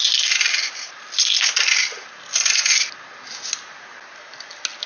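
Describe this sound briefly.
Kitchen prep sounds: a string of separate knocks, scrapes and clinks as chopped vegetables are moved into a glass container and garlic is crushed in a stainless-steel garlic press.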